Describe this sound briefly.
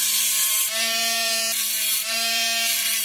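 Cordless mini rotary grinder spinning a pink grinding stone against a steel utility-knife blade: a high motor whine with gritty hissing of stone on steel.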